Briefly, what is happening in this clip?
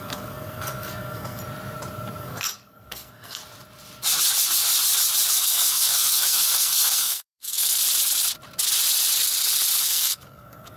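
A small metal part rubbed by hand back and forth on a sheet of abrasive paper laid flat on the bench: a rasping scrape of quick strokes.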